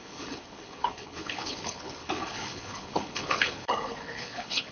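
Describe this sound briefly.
Footsteps climbing stairs and walking over a floor strewn with grit and debris: scattered, irregular light scuffs and crunches.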